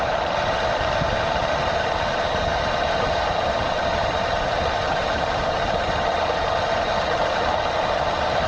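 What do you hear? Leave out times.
Motorized bicycle's small engine running at speed.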